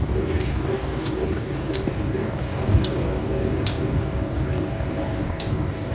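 A person biting and chewing a dried red jujube, giving short wet clicks and smacks of the mouth every second or so. A dull knock comes about two and a half seconds in, over a steady low hum.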